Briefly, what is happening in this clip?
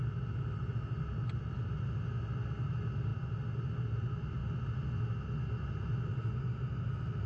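Exhaust of a VEVOR diesel parking heater, running on waste oil at a high setting with a catalytic converter in its burn chamber, blowing out of its corrugated exhaust pipe with a steady low rumble. A thin steady whine sits above it.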